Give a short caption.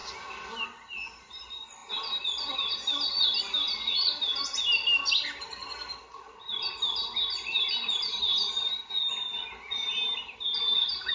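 Several songbirds chirping and singing in short repeated phrases, over a steady insect buzz.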